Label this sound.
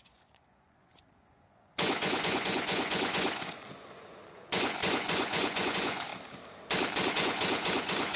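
rifle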